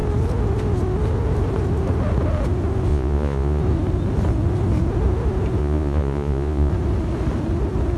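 Steady low rumble with a droning hum that wavers slightly in pitch throughout.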